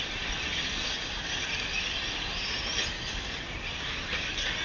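Electric RC truggies racing around a dirt track, their motors whining faintly over a steady hiss.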